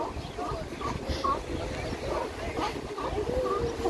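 California sea lions calling in short, repeated barks, with one longer held call near the end, over the low wash of surf on the rocks.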